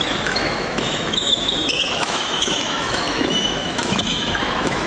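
Badminton rally: shoes squeaking in short high chirps on the wooden court, with sharp racket strikes on the shuttlecock, over a murmur of spectators' voices.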